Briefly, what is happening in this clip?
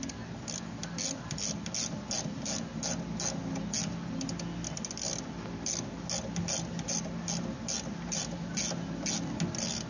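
Ratcheting wrench clicking in runs of strokes with short pauses, as threaded fittings are tightened into the lid of an oil catch can.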